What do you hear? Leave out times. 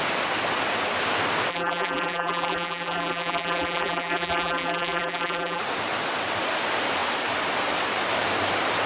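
River in flood rushing past in a steady wash of turbulent water.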